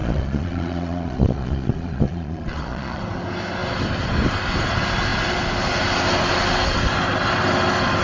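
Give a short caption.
Deutz-Fahr tractor's diesel engine running steadily under load while it pulls a trailed mower topping grass.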